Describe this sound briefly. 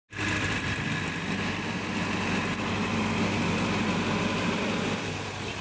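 Diesel tractor engines running steadily.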